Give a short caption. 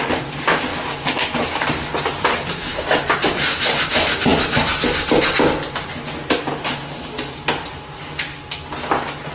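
Paper backing and vinyl of a wall decal being handled, peeled and rubbed onto the wall by hand: crinkling and rustling in several bursts, with light rubbing and taps between them.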